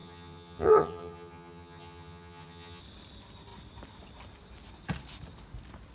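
A Great Pyrenees gives one loud bark about a second in. A sharp knock follows a little after five seconds.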